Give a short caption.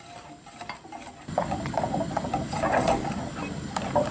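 Wire whisk stirring thickening pastry cream in a stainless steel saucepan, a quick, busy run of clicks and scrapes against the metal.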